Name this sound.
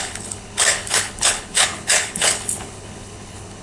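pepper mill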